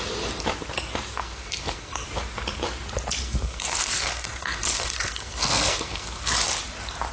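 Close-miked biting and chewing of a McDonald's Black Forest pie, the pastry crunching with the chews; louder crunches come in the second half.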